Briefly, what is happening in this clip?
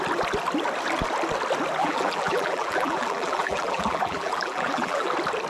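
A river flowing: a steady, even rush of running water with a fine, flickering babble.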